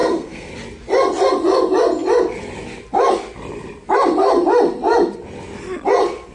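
A dog barking in quick runs of several barks, with short pauses between the runs and a last lone bark near the end.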